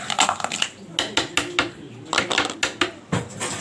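A metal spoon knocking and scraping against a steel pot, in an irregular run of sharp clinks, a few a second.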